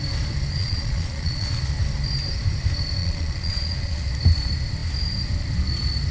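Crickets chirping steadily in an even, repeating rhythm, over a low rumble, with one sharp click about four seconds in.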